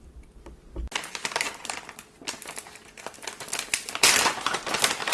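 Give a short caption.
Plastic zip-top bag crinkling and rustling, and a packet rustling as almonds are tipped onto a wooden cutting board. Later a chef's knife chops the nuts on the wooden board in a quick run of sharp knocks.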